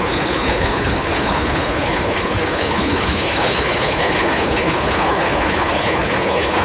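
Turbofan engines of taxiing Airbus A320-family airliners at low thrust: a steady hiss with a faint high whine.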